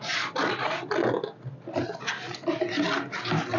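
Scissors cutting through patterned cardstock: a run of snips, about two a second, with the stiff card rustling as it is cut.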